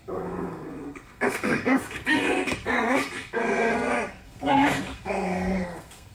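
Pitbull puppies growling and whining in a run of about eight short calls, one after another, stopping about a second before the end.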